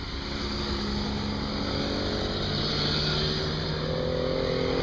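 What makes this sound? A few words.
moped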